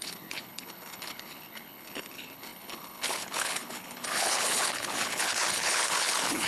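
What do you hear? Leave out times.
Green plastic tarp crinkling and rustling as it is spread out and smoothed flat by hand on grass.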